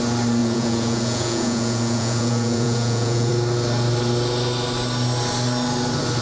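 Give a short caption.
Cordless Milwaukee drill driving a spot weld cutter into the steel sheet-metal seam, cutting out spot welds: a steady motor whine that dips briefly now and then as the cutter bites.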